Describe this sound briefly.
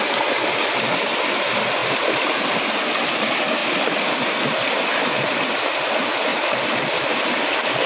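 Water rushing steadily over rocks in a small waterfall cascade.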